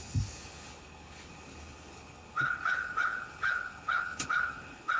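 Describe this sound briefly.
A crow cawing.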